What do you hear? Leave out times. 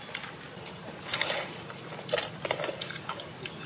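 Close-up eating sounds: biting into and chewing roasted chicken, with irregular sharp crunches and mouth clicks.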